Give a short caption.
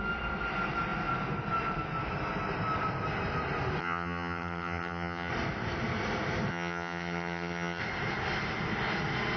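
Four Rolls-Royce Trent 500 turbofans of an Airbus A340-500 climbing out after take-off.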